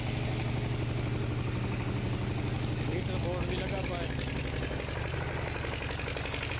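A Petter engine running steadily, driving a belt-driven dynamo that powers a welding plant; its low, rapid beat shifts slightly a little past halfway.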